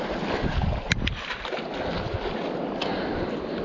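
Shallow mountain creek running over stones around the angler's legs, with wind rumbling on the microphone. Two brief clicks, about a second in and near the end.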